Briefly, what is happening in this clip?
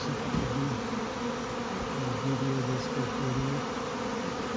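A swarm of honeybees buzzing: a steady drone of many wings, with single bees now and then flying close past, their hum briefly rising and falling in pitch.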